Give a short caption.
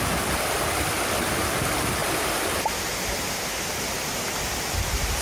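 Mountain stream water flowing, a steady rush.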